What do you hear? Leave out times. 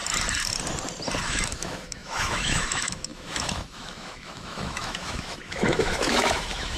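A kayak paddle dipping and splashing in creek water, stroke after stroke.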